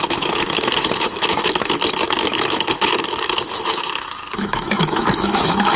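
Magimix blender motor running, its blades crushing frozen strawberries into a sorbet. About four and a half seconds in, the sound grows deeper and wavers as the tamper pushes the stiff frozen mixture down into the blades.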